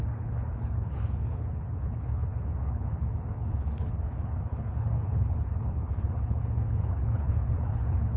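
Wind buffeting the microphone: an uneven low rumble that grows a little stronger about halfway through.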